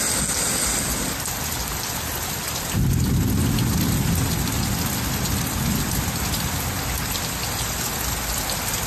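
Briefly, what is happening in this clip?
Steady rain falling, with three low rolls of thunder that break suddenly and die away.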